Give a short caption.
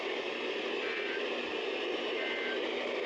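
Steady radio static: a dense hiss.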